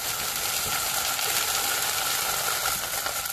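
Leftover water droplets sizzling off a hot cast-iron skillet over medium heat, drying the pan after washing: a steady hiss with fine crackling.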